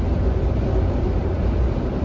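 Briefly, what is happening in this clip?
Steady low road and tyre noise with engine drone, heard inside a car's cabin while it cruises at freeway speed.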